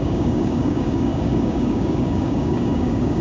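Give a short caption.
Steady in-flight cabin noise of an Airbus A320neo heard from a window seat beside its CFM LEAP-1A engine: a loud, even rumble of engine and airflow with a faint steady high whine on top.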